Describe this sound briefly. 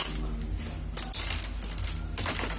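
Split bamboo strips being handled and woven by hand: irregular sharp clicks and taps as the strips knock and snap against each other, with a dry scraping rustle as they slide.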